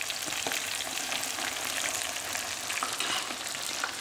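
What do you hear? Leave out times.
Breadcrumb-coated chicken wings deep-frying in hot oil in a stainless steel pot: a steady sizzle full of fine crackles.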